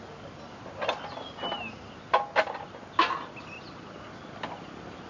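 A handful of sharp knocks and clicks, about five spread over the few seconds, the loudest two a second apart near the middle, over a faint steady background, with one brief high chirp about one and a half seconds in.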